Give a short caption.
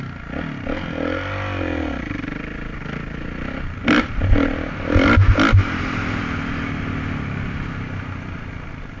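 Dirt bike engine heard from a helmet camera while riding.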